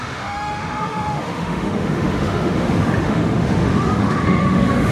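Steel roller coaster train running along its track, a rushing noise that grows steadily louder as it comes nearer.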